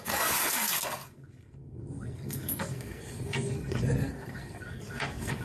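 Impact wrench hammering a 15 mm K-member brace bolt loose through a swivel socket for about a second and a half, then stopping. Light metallic clicks follow as the socket is fitted onto the next bolt.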